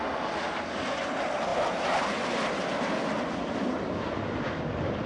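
Jet engine noise from a formation of F/A-18 Hornet fighters flying past, a dense rushing sound that swells to its loudest about two seconds in.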